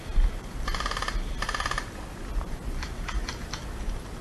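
Airsoft electric gun firing two short full-auto bursts of rapid clicks, about a second apart, followed by a few single sharp clicks.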